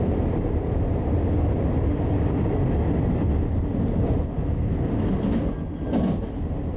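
Ferrovie Nord commuter train running at speed, heard from inside the carriage: a steady rumble of wheels on track, with a brief louder clatter about six seconds in.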